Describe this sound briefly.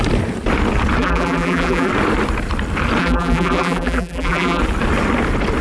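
Mountain bike descending a dirt forest trail, heard from on the bike: tyres rolling over dirt and stones, the bike rattling over bumps, and wind rushing over the microphone.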